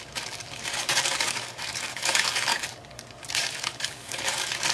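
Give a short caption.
Thin plastic packet crinkling as hands squeeze and shake powder out of it: irregular rustling and crackling.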